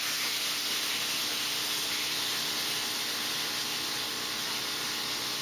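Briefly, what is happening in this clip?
Steady hiss of aquarium water and air bubbles, starting abruptly at the outset, over a faint low electrical hum.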